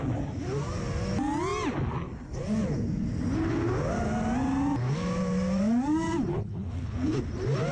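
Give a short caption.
Brushless motors and propellers of a 5-inch FPV racing quadcopter, heard from its onboard camera: a high whine that keeps rising and falling with the throttle, dropping out briefly several times as the throttle is chopped.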